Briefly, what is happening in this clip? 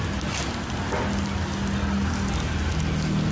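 Bánh xèo batter sizzling in small cast-iron pans over gas burners, a steady crackling hiss with the burners' low rush beneath.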